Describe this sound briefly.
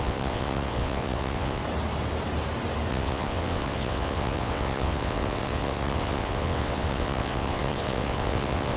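Steady rain falling on a brick patio and garden plants, an even hiss.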